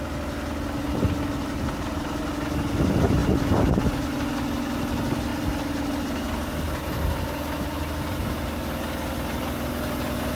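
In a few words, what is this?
truck engine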